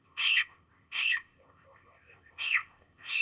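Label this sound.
chicken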